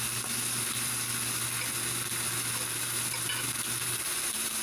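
Pork belly slices sizzling on a hot grill pan, a steady frying hiss, with a few light clicks scattered through it.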